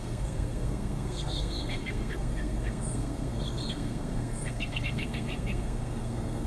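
Small birds chirping, with scattered short calls and a quick trill of about eight notes a second a little past the middle, over a steady low background rumble.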